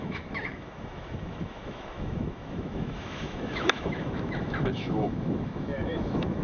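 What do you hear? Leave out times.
Wind buffeting the microphone throughout.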